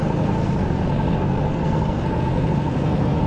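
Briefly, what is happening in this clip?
Two-stroke Vespa PX scooter engine running steadily under way, mixed with wind and road noise.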